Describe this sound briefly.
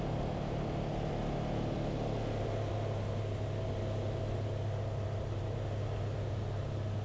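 ATV engine running at a steady, even speed with a constant low drone.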